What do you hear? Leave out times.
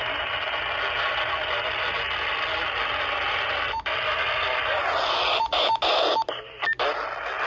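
Motorola handheld two-way radio's small speaker playing a received broadcast, a voice through steady hiss and static.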